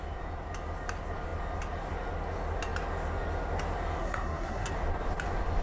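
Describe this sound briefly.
Diesel locomotives.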